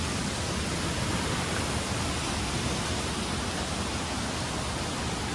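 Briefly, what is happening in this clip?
Steady rushing noise of a waterfall, water pouring without a break.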